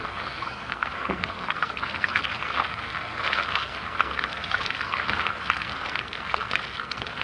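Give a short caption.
Small waves lapping and splashing at the water's edge close to the microphone: a steady trickling with many quick little splashes.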